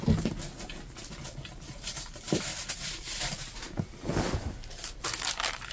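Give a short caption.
Paper rustling and crinkling in irregular, scattered bursts with a few sharp ticks, as a sheet of wax paper is handled and torn off.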